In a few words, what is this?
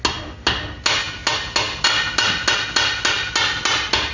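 hammer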